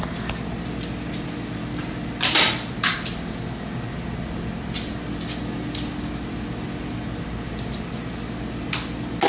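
A quiet room with a faint steady high-pitched whine. A dog's movements make a sharp click about two seconds in and a louder clatter of clicks near the end, as her paw comes down on the plastic talking buttons.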